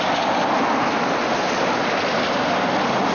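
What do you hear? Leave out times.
Cars driving past close by.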